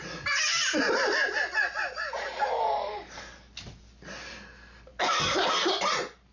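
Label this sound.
laughter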